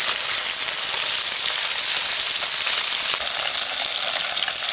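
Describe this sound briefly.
Small stream fish frying in hot oil in a steel wok.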